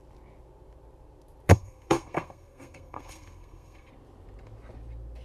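A sharp click a little under two seconds in, then a few lighter knocks and clatter as tools and fuel-line parts are handled on a workbench.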